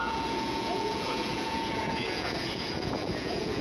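JR Central 311 series electric train running in along the platform to stop, its wheels rumbling on the rails. A steady whine cuts off about two seconds in. A faint high squeal starts at about the same time, and a quick run of wheel knocks on the track follows.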